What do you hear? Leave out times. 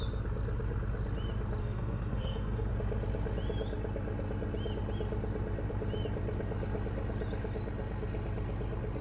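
Steady insect chorus: a continuous high, pulsing trill with short high chirps scattered through it, over a low steady rumble.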